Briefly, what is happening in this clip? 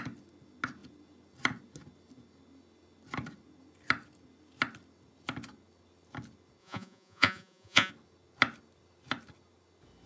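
Kitchen knife slicing soft avocado on a wooden cutting board.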